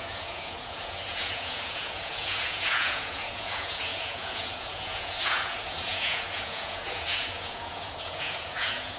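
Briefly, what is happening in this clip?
Shower running: a steady hiss of spraying water, with irregular splashes spattering through it and a few louder splashes standing out.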